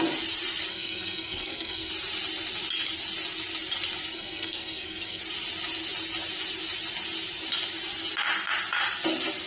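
Steel spoon and wooden spatula knocking and scraping in a non-stick kadai of stir-fried thoran: a single knock about two and a half seconds in and a quick run of knocks near the end, over a faint steady hum.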